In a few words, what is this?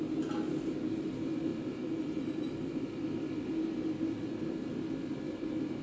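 machine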